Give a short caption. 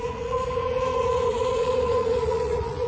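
Quadcopter drone flying overhead.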